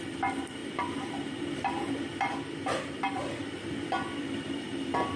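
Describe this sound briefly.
A wooden spatula scraping and knocking stir-fried shiitake mushrooms out of a pan into a stainless steel pot of broth: about ten short, ringing knocks at an uneven pace over a steady low hum.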